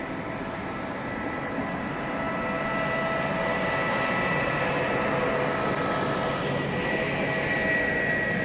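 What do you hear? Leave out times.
Electric-hauled passenger train of green coaches rolling past at speed: a dense, steady rail rumble with several held whining tones.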